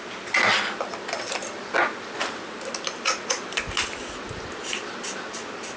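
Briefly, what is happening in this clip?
Handling of a tactical flashlight: an 18650 lithium-ion battery is slid into the aluminium body and the tail cap is fitted, giving scattered light clicks and scrapes.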